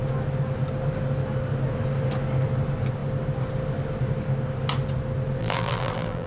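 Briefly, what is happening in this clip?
Metal tongs setting lumps of charcoal onto burning coals in a grill.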